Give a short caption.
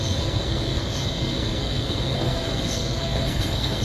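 Steady machine running noise.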